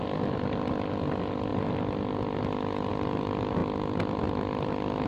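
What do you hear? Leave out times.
Motorcycle engine running steadily while riding, with wind noise on the microphone.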